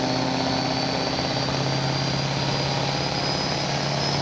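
Chevrolet Silverado pro street diesel pickup's turbocharged engine running hard under load against a pulling sled, with a high turbo whistle above it. Both the engine note and the whistle rise slowly and steadily in pitch.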